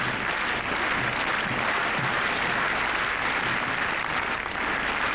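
Large stadium crowd applauding steadily, a dense patter of many hands clapping at once.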